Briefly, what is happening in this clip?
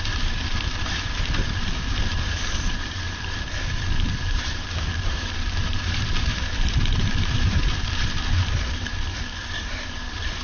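Wind buffeting an action camera's microphone as a mountain bike rolls along a dirt track, a steady low rumble.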